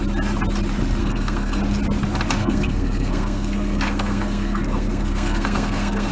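Lobster boat engine running steadily: a constant low drone with a strong hum, with scattered short knocks over it.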